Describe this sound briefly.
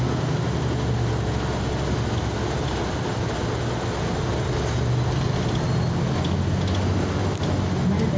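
Cabin noise inside a 2020 Gillig BRT hybrid-electric transit bus under way.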